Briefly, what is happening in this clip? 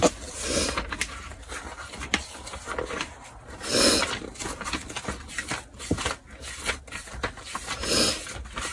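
Rummaging through small objects in search of a bottle: irregular light clicks and knocks as things are picked up and set down, with occasional rustling.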